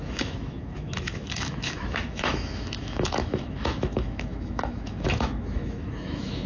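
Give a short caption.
Plastic card-sleeve pages of a trading card binder being turned and handled: irregular crinkling with scattered sharp clicks as pages flip and fingers run over the sleeves.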